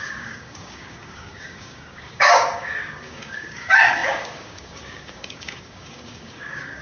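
Siberian husky puppy giving two loud, short barks about a second and a half apart.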